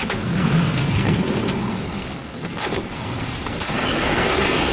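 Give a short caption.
Scattered sharp clicks and knocks, about ten in all, from hands and a screwdriver working on an audio mixer as its case is closed up, over a low background rumble.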